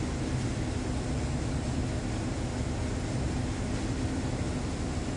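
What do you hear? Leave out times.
Large diesel engine of a wheel loader fitted with a tyre handler, running steadily: a constant hum over a low rumble, with no change in engine speed.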